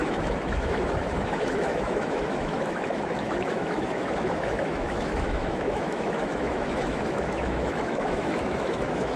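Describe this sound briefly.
River current rushing steadily past, an even noise of flowing water.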